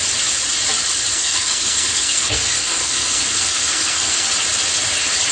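A steady rushing noise, like water running, with a single sharp knock about two and a half seconds in.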